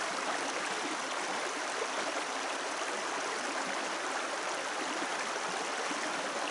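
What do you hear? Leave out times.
Shallow stream rushing over a stony riffle, a steady loud wash of water.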